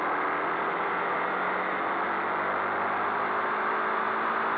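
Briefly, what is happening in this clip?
Honda CBX 250 Twister's single-cylinder four-stroke engine under hard acceleration on a top-speed run.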